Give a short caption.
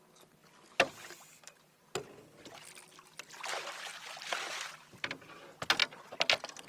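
Scattered knocks and clatter of fishing rods and gear against an aluminium boat while a hooked catfish is reeled in and brought alongside.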